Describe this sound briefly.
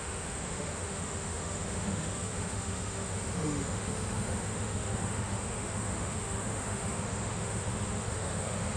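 A steady, high insect chorus over the low, even running of a diesel locomotive engine, the Cuyahoga Valley Scenic Railroad's FPA-4 No. 6777.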